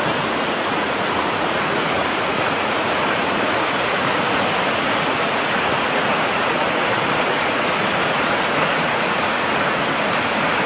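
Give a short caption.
Muddy floodwater rushing in a fast torrent.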